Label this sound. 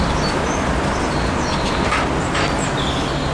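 bird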